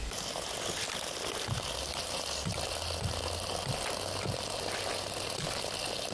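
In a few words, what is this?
hoe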